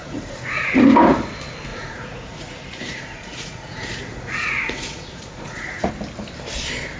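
Crows cawing several times, the loudest call about half a second in and fainter ones spaced a second or so apart, over soft squishing of rice and curry being mixed by hand on a steel plate.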